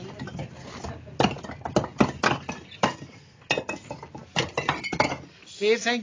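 Fired clay bricks clinking and knocking against each other as they are lifted off a loose stack and set down by hand: an irregular string of sharp clacks. A man's voice comes in near the end.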